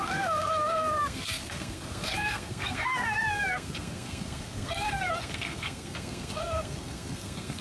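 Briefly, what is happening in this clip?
Newborn kittens, about 40 hours old, mewing faintly: about six thin, high-pitched mews that rise and fall in pitch, two of them longer. A few faint clicks come in between.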